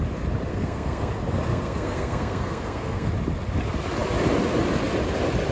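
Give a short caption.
Ocean surf: a steady wash of waves with two broad swells as sets break.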